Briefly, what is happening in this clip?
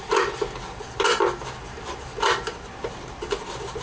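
Screwdriver turning out a case screw on a bench power supply: a run of irregular sharp metallic clicks, some in quick pairs.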